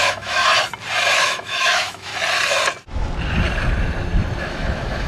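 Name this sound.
concrete groover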